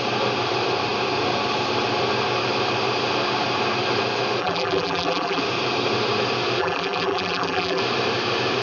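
Drilling machine's motor and spindle running steadily, a continuous hum with several fixed tones.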